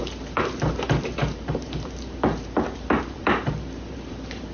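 A wooden spoon mixing mashed sweet potato in a bowl. The spoon knocks sharply against the bowl about seven times, with the loudest knocks in the second half.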